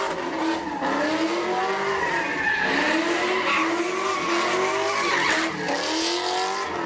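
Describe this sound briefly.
Ford Mustang doing donuts.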